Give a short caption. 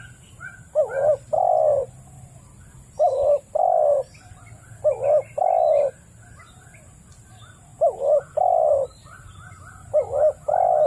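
Dove cooing.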